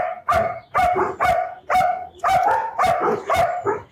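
A dog barking repeatedly, loud sharp barks at about two a second.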